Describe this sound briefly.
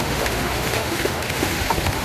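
Steady wash of water noise from rain and floodwater on a flooded street, with small scattered ticks.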